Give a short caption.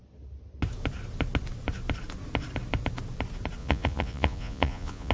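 Apple Pencil's plastic tip tapping and clicking on the iPad's glass screen while handwriting, a quick irregular run of sharp little clicks.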